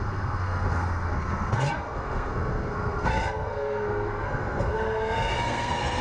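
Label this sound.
car exhaust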